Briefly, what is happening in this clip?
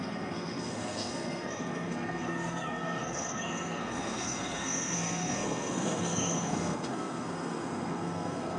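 Trains rolling past on steel rails.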